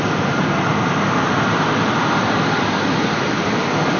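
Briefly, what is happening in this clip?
Airbus A319 jet engines running at taxi power.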